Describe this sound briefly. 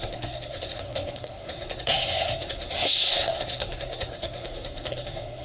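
Computer keyboard being typed on in short bursts of clicky keystrokes, separated by pauses, while code braces are moved around in an editor.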